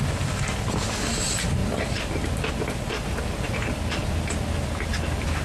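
A person biting into a Popeyes fried chicken sandwich, with a faint crunch right at the start, then chewing quietly with scattered small crunches.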